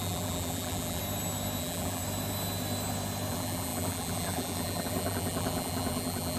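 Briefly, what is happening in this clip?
Bosch 7 kg front-loading washing machine running in suds lock: excess foam holds it back from its full spin. Its motor and drum give a steady low hum with a faint high whine that slowly rises in pitch.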